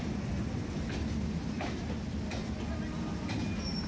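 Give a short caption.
Indian Railways electric local train (EMU) rolling past the platform: a steady low rumble with a string of sharp wheel clicks over the rail joints.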